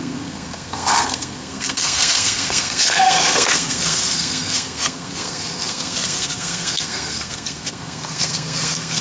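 Hands handling an oil filter during an oil change, then reaching up under the car to fit it: a cluster of sharp clicks and rustles about one to three seconds in, then softer scattered rustles, scrapes and clicks, over a faint steady hum.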